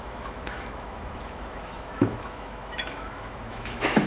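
A lemon wedge squeezed by hand, with a faint squish and drip of juice. A soft knock comes about two seconds in, and a brief rustle with a thump near the end.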